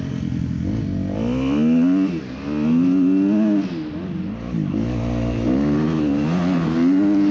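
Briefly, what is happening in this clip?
Kawasaki KX250F's single-cylinder four-stroke engine revving under hard riding, its pitch climbing and dropping over and over as the throttle is opened and closed.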